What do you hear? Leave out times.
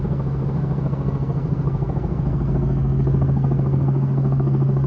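Light helicopter in flight heard from inside the cabin: a steady low drone of rotor and engine.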